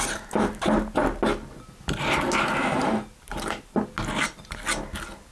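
A metal spoon stirring and scraping thick, sticky glue slime in a glass bowl. There is a run of quick clinks and scrapes against the glass, a longer rubbing scrape a little over one and a half seconds in, then more clinks.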